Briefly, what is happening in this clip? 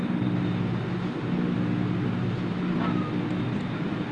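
Sewing machine running as it stitches cloth, its motor hum starting and stopping in spurts over a steady mechanical whirr.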